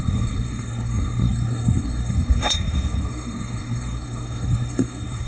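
Golf driver striking a ball off the tee: one sharp crack about halfway through, over a faint, steady high-pitched drone.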